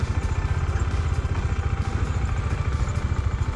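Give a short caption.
KTM 390 Adventure's single-cylinder engine running at steady revs as the motorcycle is ridden, with no rise or fall in engine speed.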